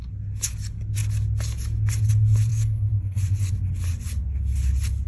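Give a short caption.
Magic.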